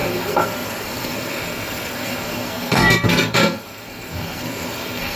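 A kitchen utensil knocking and clinking several times in quick succession against a frying pan and dishes, about two and a half seconds in, over a faint steady hiss.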